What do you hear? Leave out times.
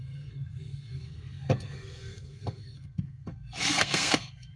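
Small wooden blocks being handled, knocked together and set down on a cloth-covered table, giving several sharp knocks, over a steady low hum.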